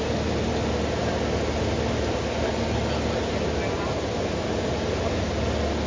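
Steady low hum of a KSRTC bus's diesel engine and road noise heard from inside the cabin as the bus moves slowly, with passengers' voices murmuring under it.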